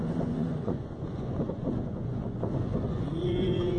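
Inside a cargo truck's cab while driving: the engine runs under a steady wash of road noise, and its low hum fades about a second in. A short held tone sounds near the end.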